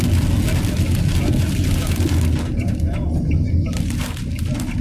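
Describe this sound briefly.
Inside a moving car in the rain: steady low engine and tyre rumble on a wet road.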